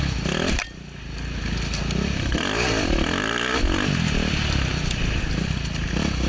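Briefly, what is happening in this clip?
Dirt bike engine revving up and down again and again as it is ridden over rough trail, with clatter and knocks from the bumps.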